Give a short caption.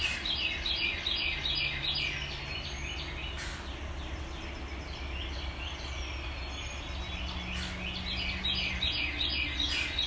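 Steady rush of river water pouring over a low dam and through rocky shoals below.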